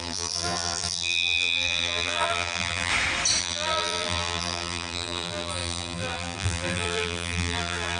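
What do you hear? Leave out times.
Basketball bouncing on a hardwood court, with players' voices calling out, echoing in a large hall.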